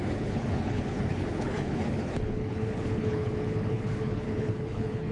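Combine harvester with a 45-foot head cutting soybeans, heard from the cab: a loud, steady rumble of engine and machinery. A steady hum joins about two seconds in.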